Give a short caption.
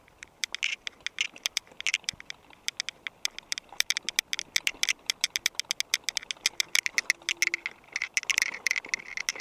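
Mountain bike rattling over a rough, rocky dirt trail.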